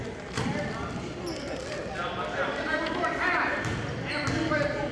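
Basketball bouncing on a hardwood gym floor, a few sharp thuds, with voices from players and spectators in the gym.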